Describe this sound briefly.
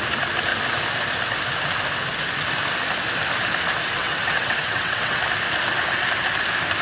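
Model freight train rolling past on layout track.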